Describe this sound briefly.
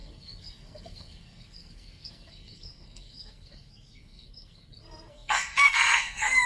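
Red junglefowl rooster crowing.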